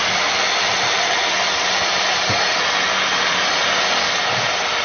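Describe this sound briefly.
Corded electric rotary sander running steadily with its sanding disc pressed against a patch of epoxy filler on a boat hull, grinding the filler level before painting.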